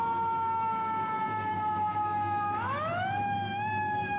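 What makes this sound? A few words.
siren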